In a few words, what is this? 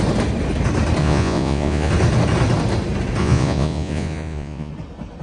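freight train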